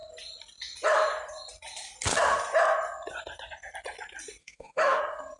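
A dog barking in about four short, sharp, unevenly spaced barks, the loudest a little over one and a half seconds in.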